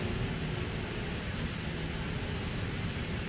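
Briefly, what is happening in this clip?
Interior running noise of a K-set electric train carriage under way: a steady rumble of wheels on rail with a low motor hum.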